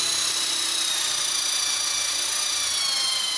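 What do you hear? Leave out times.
Doliz BA670 550 W corded impact drill running at full speed, boring a hole in wood with a 10 mm spade bit.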